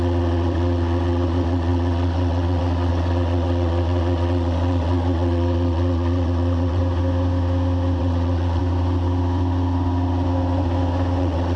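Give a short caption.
Pescarolo LMP1 prototype race car's engine idling steadily, a deep low hum with even, unchanging tones and no revving.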